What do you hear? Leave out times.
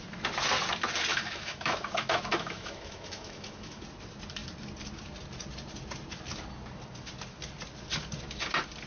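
Paintbrush dabbing polyester resin into chopped strand fibreglass mat wrapped around a polystyrene block: a quick patter of many small soft taps.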